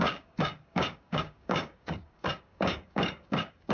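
Stone pestle pounding green leaves in a stone mortar: a steady run of evenly paced strikes, about three a second.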